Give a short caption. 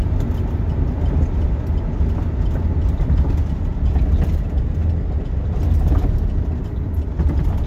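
Sinotruk heavy truck's diesel engine and running gear heard from inside the cab while driving in gear: a steady low drone at an even level.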